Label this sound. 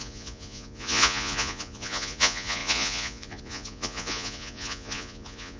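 parchment paper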